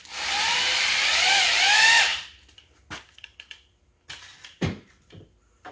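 Electric hand drill spinning a cone chamfer tool against the edge of a connecting rod's big-end bore, breaking the edge. It runs for about two seconds, its pitch dipping and rising as the cutter bites, then stops. A few short knocks follow.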